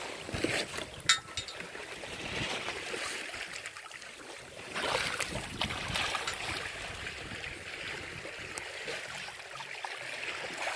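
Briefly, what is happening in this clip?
Water rushing and splashing along the hull of a sailboat under way, with a few sharp clicks.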